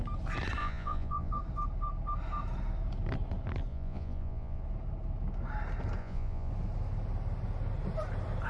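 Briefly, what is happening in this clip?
Semi-truck diesel engine running with a steady low rumble as the tractor eases the trailer to slide its tandem axles.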